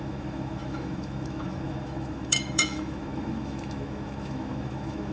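Two quick clinks of dishware, about a quarter second apart, roughly two and a half seconds in, over a steady low hum.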